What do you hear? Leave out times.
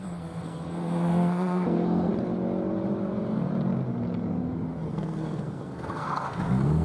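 Subaru Impreza WRX STI rally car's turbocharged flat-four engine driven hard on a race track. The engine note climbs as it revs and drops back at each gear change and lift-off.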